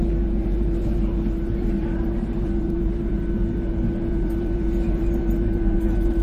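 Athens Metro train carriage heard from inside while running at steady speed: a constant low rumble with a steady hum.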